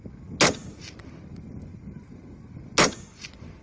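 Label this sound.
rifle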